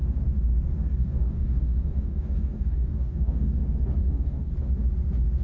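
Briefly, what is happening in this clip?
Passenger train running on the rails, heard from inside the car: a steady low rumble of wheels and carriage.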